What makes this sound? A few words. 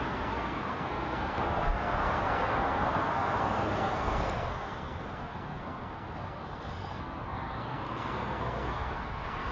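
traffic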